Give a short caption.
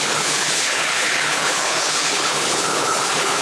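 Forrest Model 480P high-speed horizontal bandsaw running, its 1-inch scallop-edge knife blade cutting slowly through a high-density mineral fiber insulation block as the table is pushed through. The sound is a steady, loud hiss over a low hum.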